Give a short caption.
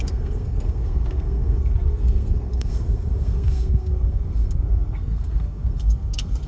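4x4 vehicle driving on a dirt road: a steady low rumble of engine and tyres, with a few sharp clicks and rattles.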